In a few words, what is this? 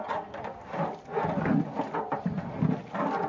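ladle stirring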